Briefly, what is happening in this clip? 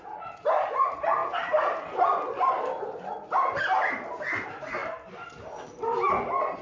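Many shelter dogs barking over one another in a dense, continuous chorus, with only brief lulls.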